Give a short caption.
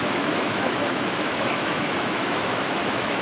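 A high-flow waterfall pouring down a rocky canyon chute: a loud, steady rush of falling water.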